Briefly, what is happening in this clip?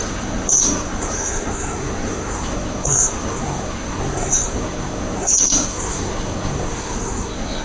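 Forest bird sounds: small songbirds giving short, sharp, high-pitched chirps and brief whistles at irregular intervals over a steady background hiss.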